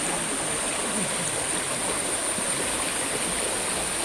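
Shallow, fast river water rushing over rocks: a steady, even rushing with no pauses.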